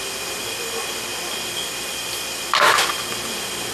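A small plastic glue bottle set down on a wooden craft board: one short, sharp knock about three seconds in, otherwise quiet.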